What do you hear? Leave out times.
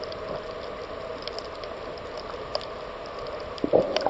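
Underwater sound through a camera's microphone.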